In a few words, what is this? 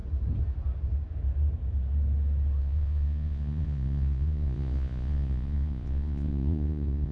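wind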